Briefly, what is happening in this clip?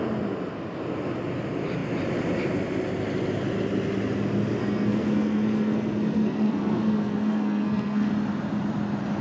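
Diesel engines of Kenworth semi-tractors running as the trucks roll slowly through the lot.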